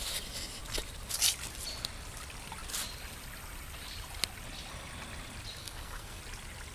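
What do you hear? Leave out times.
Water trickling over stones in a small rocky brook, a steady light rush.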